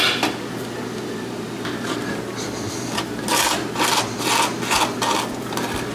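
A sharp click just after the start, then a table knife scraping butter across a slice of crisp toasted French toast in a run of short strokes in the second half.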